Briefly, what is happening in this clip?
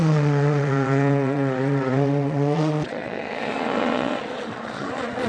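Peugeot 208 rally car engine, first idling with a few blips of the throttle.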